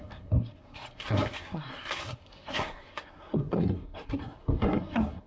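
Wooden furniture knocking and bumping as it is stacked inside a moving truck's plywood-lined box: a series of irregular clunks and thuds.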